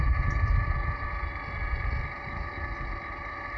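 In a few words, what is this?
door motor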